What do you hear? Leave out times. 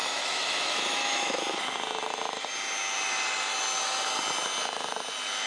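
Electric hand mixer running steadily at speed, its beaters whipping cream in a steel bowl.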